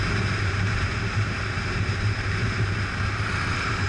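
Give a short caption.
Motorcycle at road speed: wind rushing over the camera microphone over the engine's low steady hum.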